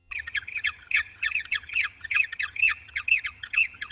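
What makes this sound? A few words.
bird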